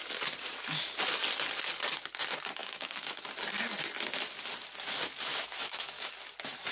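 Packaging crinkling and rustling as it is handled and pulled open by hand, with a few louder crackles about two seconds in.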